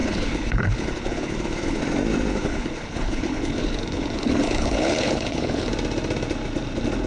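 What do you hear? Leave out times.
Dirt bike engine revving up and down as it is ridden along a woods trail, with a few sharp knocks and clatters.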